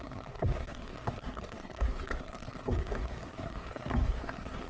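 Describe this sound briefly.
Water slapping and knocking against a kayak's hull at sea.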